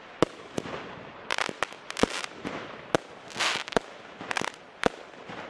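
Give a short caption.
A 25-shot, 20 mm consumer firework cake (Piromax PXB2212 Prime) firing in a steady run.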